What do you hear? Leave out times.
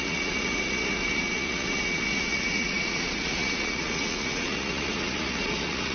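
Passenger aircraft cabin noise in flight: a steady rushing engine drone with a thin, constant high whine on top.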